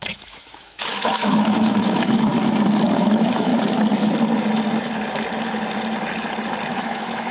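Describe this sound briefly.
Water from a garden hose pouring into a plastic five-gallon bucket.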